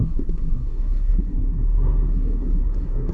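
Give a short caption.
Hyundai i30's 1.4-litre four-cylinder petrol engine idling steadily, heard close.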